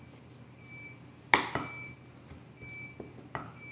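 Wooden spatula stirring a carrot-and-egg mixture in a glass mixing bowl. It clinks sharply against the glass twice about one and a half seconds in, and more lightly once near the end.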